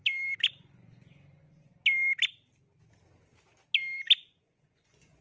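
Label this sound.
songbird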